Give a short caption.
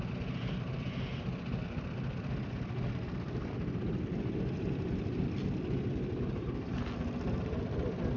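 Massey Ferguson 165 tractor's diesel engine idling steadily, a low even rumble with no change in speed.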